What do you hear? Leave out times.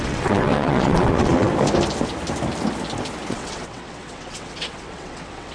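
Thunderstorm: steady rain with four loud rolls of thunder that swell and die away.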